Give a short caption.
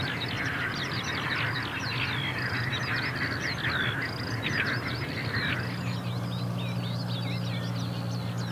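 Dawn chorus: many birds singing and calling at once, a dense mix of chirps and trills.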